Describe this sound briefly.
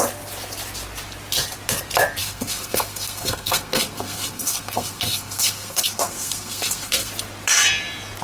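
Metal spoon stirring shredded salt cod and seasonings in a stainless steel mixing bowl, clinking and scraping against the steel in irregular strokes.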